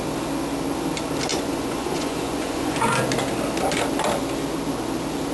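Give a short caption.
Handling noises as a blue plastic electrical box fitted with LEDs is worked by hand and set down on a wooden table.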